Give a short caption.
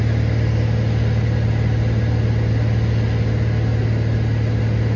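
Piston engine and propeller of a single-engine Cessna Skylane running steadily in flight, heard inside the cabin: a loud, unchanging low drone with no change in pitch or level.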